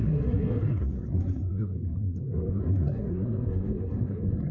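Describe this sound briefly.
Inside the cabin of a Luidor-225000 minibus built on the GAZ-322133 GAZelle: a steady low engine drone and road noise.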